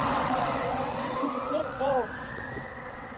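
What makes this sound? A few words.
siren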